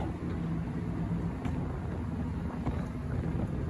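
Party fishing boat's engine running with a steady low hum.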